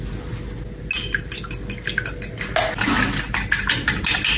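A fork beating egg for an egg wash in a small ceramic bowl: a quick run of metal-on-ceramic clinks, about six a second. It starts about a second in and stops about a second before the end.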